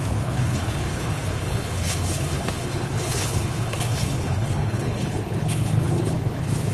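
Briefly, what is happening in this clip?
Heavy cleaver chopping crispy-skinned roast pork on a thick round wooden chopping block.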